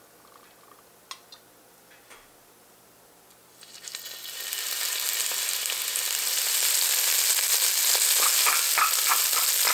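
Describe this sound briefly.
Beef cubes searing in hot oil in an enameled cast-iron Dutch oven.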